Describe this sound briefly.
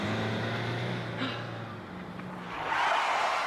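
Car engine running steadily as the car pulls away.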